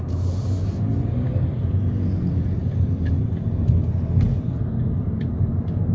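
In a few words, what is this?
car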